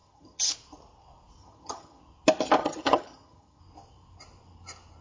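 Hand ratchet with a T30 Torx bit clicking in short spells as it backs out the screw holding a camshaft position sensor, with a few light tool clinks and faint ticks near the end.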